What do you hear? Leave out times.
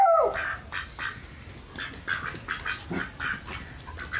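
A beagle barking and baying: one long drawn-out bay that falls in pitch.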